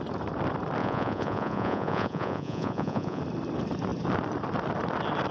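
Loud, steady wind noise on the microphone, with a vehicle running underneath, as heard while riding on it.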